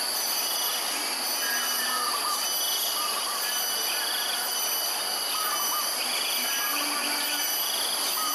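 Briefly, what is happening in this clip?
A steady high insect chorus.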